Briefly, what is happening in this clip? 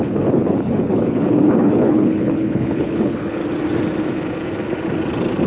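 Wind rushing over the microphone and riding noise from a Zero 10x electric scooter in motion on a paved path.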